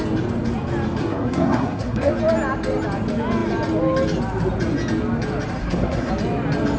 Calçadão de Londrina: Vendedor de berimbaus - Vendedor de berimbaus / Seller of berimbaus
Panorama sonoro: um vendedor de berimbaus tocava e cantava músicas tradicionais da capoeira em uma banquinha improvisada próximo à Praça Willie Davids. Nas proximidades, várias pessoas circulavam pelo Calçadão, veículos trafegavam pelas ruas e locutores de lojas anunciavam produtos e ofertas. Ainda, um homem abordava as pessoas na tentativa de vender docinhos.
Sound panorama: A berimbaus salesman played and sang traditional capoeira songs on an improvised stool next to Willie Davids Square. Nearby, several people circled the boardwalk, vehicles drove through the streets, and announcers advertised products and offers. Still, a man approached people in an attempt to sell sweets.